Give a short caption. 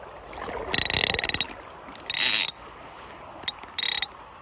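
Fly reel's click-and-pawl drag buzzing in repeated bursts as line is pulled off the spool.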